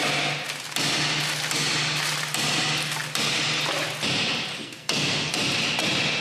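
Hammer blows on a Volvo 240's front brake rotor, struck about once a second, each with a short metallic ring. The rotor is badly rusted and stuck on the hub, and the blows are meant to knock it loose.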